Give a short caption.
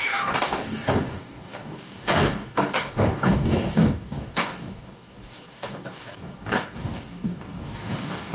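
PVC ceiling panel being pushed and slid into its edge molding by hand: scattered plastic clicks and knocks.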